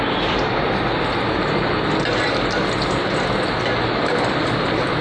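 Moong dal kachoris deep-frying in hot oil over a medium flame, a steady sizzle, with a couple of faint clicks from a slotted spoon moving them in the pan.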